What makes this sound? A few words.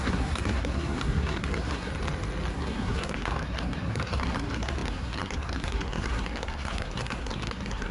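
electric locomotive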